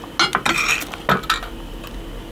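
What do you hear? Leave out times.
A metal fork and a wooden spatula scraping and clinking against a cast-iron Dutch oven and a plate as portions of baked lasagna are lifted out and served. The clinks come in scattered bursts.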